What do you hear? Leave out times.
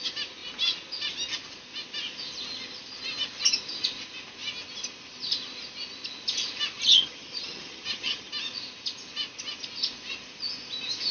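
Small birds chirping in short, irregular high bursts.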